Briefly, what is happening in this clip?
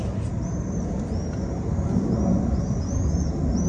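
Outdoor background.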